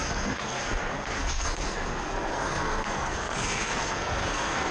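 Hockey skates scraping and carving across the ice in a steady hiss, with a few sharp clacks of sticks and puck.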